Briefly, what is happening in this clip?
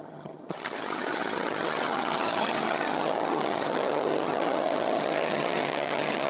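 Skateboard wheels rolling over street pavement, a continuous gritty rumble with a few sharp clacks over cracks.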